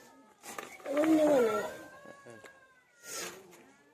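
A cat meowing once, a single drawn-out call that rises and falls, about a second in. A short scratchy noise follows near the end.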